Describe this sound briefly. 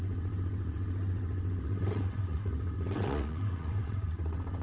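2021 Honda CRF110F's 109 cc single-cylinder four-stroke engine running through a newly fitted aftermarket PC exhaust. It idles and is given four short throttle blips.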